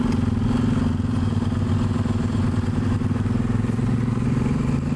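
Yamaha XT 660 Z Ténéré's single-cylinder engine running at steady, moderate revs while riding through a bend, heard loud and close from the bike itself.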